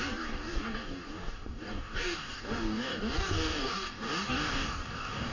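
Off-road dirt bike engine revving hard, its pitch rising and falling quickly and repeatedly as the throttle is worked over a rough, bumpy track, with a low rumble of wind and bumps on the helmet camera.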